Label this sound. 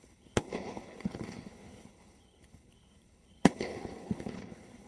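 fireworks cake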